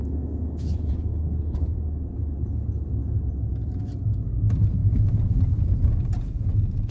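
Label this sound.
car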